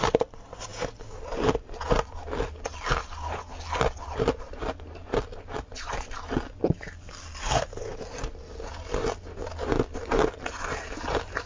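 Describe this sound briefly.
Biting and chewing of soft foam ice, many crunches in quick, irregular succession.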